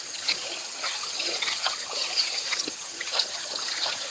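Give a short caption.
River water splashing and trickling, with many small irregular splashes over a steady rush of water.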